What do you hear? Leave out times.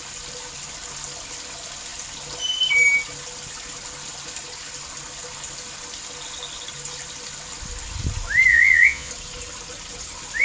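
Black-capped lory calling with short, shrill whistles, several times.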